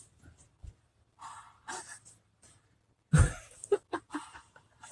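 Soft breathing and breathy stifled laughter close to a phone's microphone, with a louder breathy puff about three and a half seconds in and a few small clicks after it.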